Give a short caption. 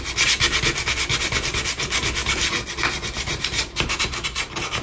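Sandpaper rubbing on a plastic model-kit part in quick, even back-and-forth strokes.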